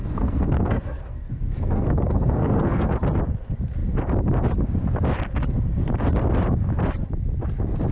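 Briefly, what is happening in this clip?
Loud wind buffeting a helmet camera's microphone as a mountain bike descends a dirt and gravel trail at speed, with the rush of riding noise rising and falling and dipping briefly a few times.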